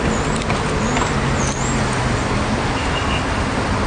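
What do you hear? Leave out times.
Steady road traffic noise from an elevated highway.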